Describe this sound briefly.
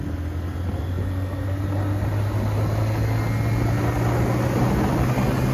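Bajaj Pulsar 150's single-cylinder engine pulling steadily as the motorcycle accelerates, its note climbing slowly.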